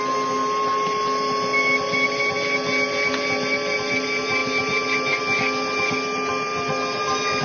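Dremel rotary tool running at a steady high speed with a steady whine, its small drill bit boring window holes in a plastic model hull.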